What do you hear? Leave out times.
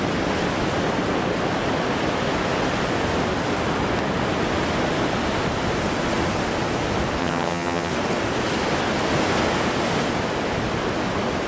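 Baltic Sea surf: waves breaking and washing in along the shore as a steady rushing noise, with a sharper hiss of breaking water now and then.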